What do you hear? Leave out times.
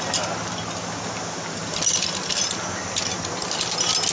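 Metal climbing gear (carabiners and protection racked on a harness) clinking and jangling in scattered short bursts as the climber moves in the crack.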